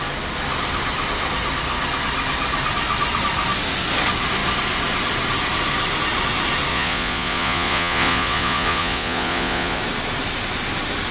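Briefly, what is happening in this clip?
HEPA air scrubber blower running steadily, pushing air through inflated plastic ducting out of a window to hold the work area under negative pressure; a faint high whine comes and goes over the rushing air.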